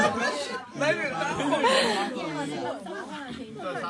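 Several people talking over one another in casual group chatter.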